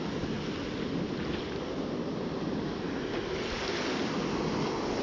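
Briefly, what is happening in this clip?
Heavy storm surf breaking and washing up a sandy beach in a steady rush, with wind rumbling on the microphone.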